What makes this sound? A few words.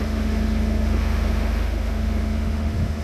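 machine hum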